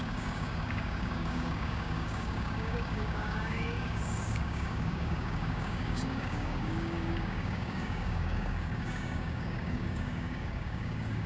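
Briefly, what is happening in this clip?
Steady low rumble of wind buffeting the microphone, with faint distant voices heard now and then.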